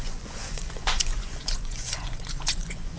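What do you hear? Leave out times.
Close mouth sounds of people eating steamed momos: chewing and biting with irregular wet clicks and smacks, over a steady low hum.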